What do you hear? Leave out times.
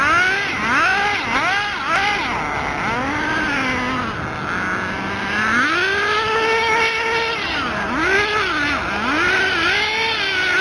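Small two-stroke nitro engine of an RC touring car, a ported VX.18, revving up and down as the car is driven.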